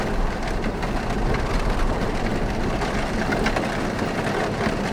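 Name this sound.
machine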